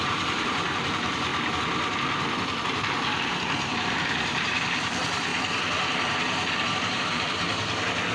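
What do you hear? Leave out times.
Small stationary engine of a portable concrete mixer running steadily.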